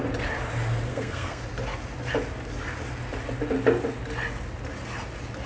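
A plastic slotted spatula scraping and stirring sausages and onions in a nonstick wok, with the food sizzling in its sauce. The strokes come irregularly, a louder scrape about three and a half seconds in, over a steady low hum.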